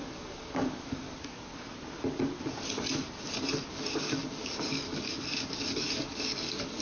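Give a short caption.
Edge Pro Apex sharpener's abrasive rubbed in quick strokes along the edge of an ESEE-4 knife blade, a faint scratchy rasping with a few light knocks.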